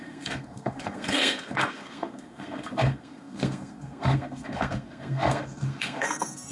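Hands handling a quadcopter's wire leads and connectors on a desk: a string of light clicks and knocks, with louder knocks about a second in and near the end, and a brief faint high-pitched buzz just before the last one.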